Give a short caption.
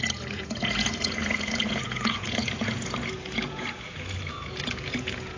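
Water pouring in a steady stream from a plastic pitcher into a narrow-necked plastic bottle, filling it to the top.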